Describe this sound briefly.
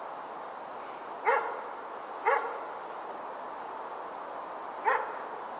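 A dog barking repeatedly.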